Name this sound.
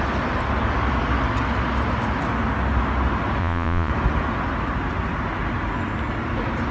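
traffic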